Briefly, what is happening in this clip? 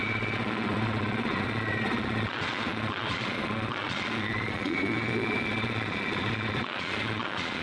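Pneumatic beehive-box assembling machine firing nails into wooden box boards: sharp shots, often several in quick succession, over a steady low hum of machinery.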